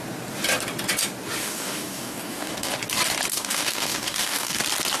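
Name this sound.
handling noise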